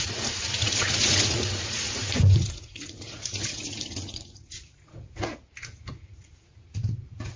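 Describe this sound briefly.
Kitchen tap running into a stainless-steel sink while it is rinsed and wiped down with a sponge.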